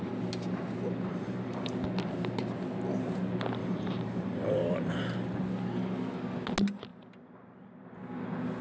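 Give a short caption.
Small metal clicks and scrapes from locking pliers twisting a Screaming Eagle muffler baffle loose inside the exhaust tip, over a steady low hum.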